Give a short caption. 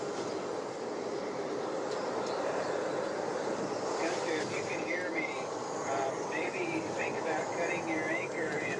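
Hurricane Odile's wind blowing steadily around a boat, heard from inside the hull as a loud, unbroken rush.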